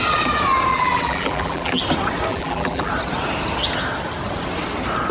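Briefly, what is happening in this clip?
Goats' hooves knocking on wooden pallets as they climb about: a few sharp knocks over a steady outdoor background.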